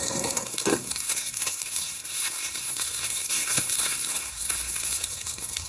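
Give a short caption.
Hamburger patty sizzling and crackling in hot oil in a small frying pan, full of quick pops.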